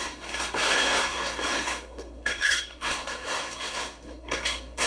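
Ice cubes rattling and clinking as they are scooped out of a countertop ice maker's bin and dropped into a cocktail shaker, in several bursts, with a sharp clink about two and a half seconds in.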